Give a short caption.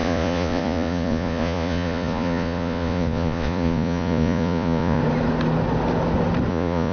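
Double-stack intermodal freight train rolling past at speed.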